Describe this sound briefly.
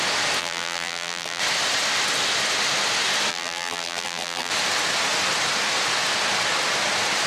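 O-gauge model freight train running on three-rail track: a steady rushing roll of wheels and motors with no break or rhythm.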